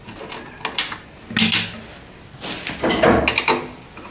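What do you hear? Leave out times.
Irregular metallic clinks, clicks and knocks as a hex key works the bolts and the steel guard and parts of a benchtop thickness planer are handled and lifted off. The machine is switched off.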